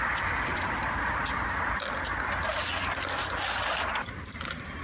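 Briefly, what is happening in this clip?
Small steel chain clinking and rattling as it is handled on concrete, a run of light metallic clicks.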